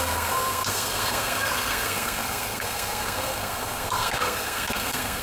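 Lauki (bottle-gourd) kofte deep-frying in hot oil in a metal kadhai, a steady sizzle. A few sharp metallic clinks, near the start, about half a second in and several near the end, come from a wire-mesh strainer scooping the kofte out against the pan.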